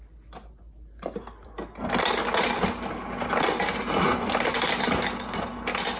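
Objects being handled close by: a dense run of small rattles, clicks and scrapes that starts about a second in and goes on busily to the end.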